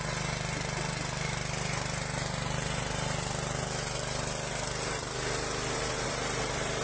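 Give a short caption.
Petrol walk-behind cultivator (motoblock) with a single-cylinder engine running under load while its tines churn through garden soil: a steady engine drone that grows gradually louder.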